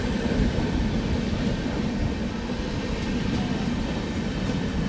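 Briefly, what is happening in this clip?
Two Indian express trains running side by side on parallel tracks, heard from an open coach window: a steady rumble of steel wheels on rail with clickety-clack, as a train of red LHB coaches passes close alongside.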